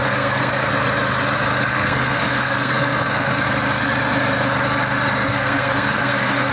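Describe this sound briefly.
Small petrol engine of a walk-behind fodder reaper running steadily under load as its cutter bar mows through dry fodder stalks.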